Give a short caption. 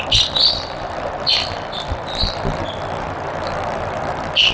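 Court shoes squeaking on the squash court floor as the players walk, in short high chirps that often come in pairs, over a steady background murmur.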